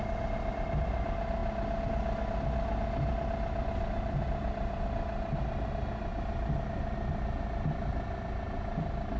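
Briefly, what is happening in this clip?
Engine of a 1977 VW LT 31 fire-service vehicle running at walking pace, heard from inside its cab.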